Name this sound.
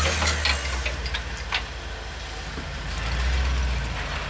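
pickup truck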